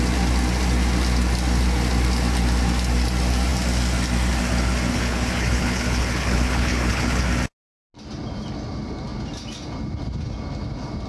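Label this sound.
tractor engine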